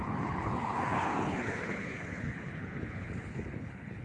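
A car driving past on the road, its tyre and engine noise swelling to a peak about a second in and then fading away, with wind rumbling on the microphone.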